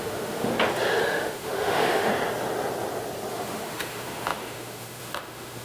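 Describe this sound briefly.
Breathing and sniffing close to the microphone over handling noise from a handheld camera, with a few sharp clicks.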